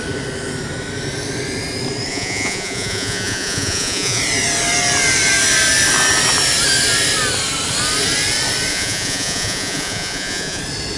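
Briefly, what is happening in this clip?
Tarantula X6 quadcopter's electric motors and propellers whining as it flies, the pitch gliding up and down with throttle changes and growing louder as it comes closer.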